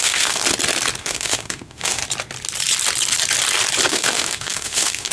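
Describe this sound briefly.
Trading-card pack wrappers being torn open and crinkled.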